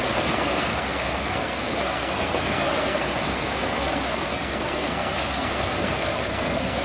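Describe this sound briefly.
Swollen river in flood after heavy rain, fed by water released from a reservoir: a loud, steady rush of turbulent water churning through its channel.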